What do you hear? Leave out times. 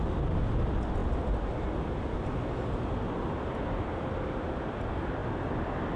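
Jet airliner's engines running at take-off power, a steady, even noise with a faint held tone through it. Strong wind buffets the microphone with an uneven low rumble.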